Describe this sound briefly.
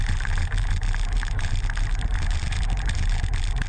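Steady, loud wind rumble on the microphone of a bicycle-mounted camera, with tyre noise from riding a dirt road.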